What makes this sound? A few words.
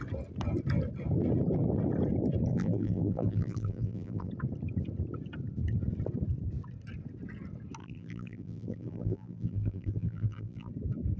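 water splashing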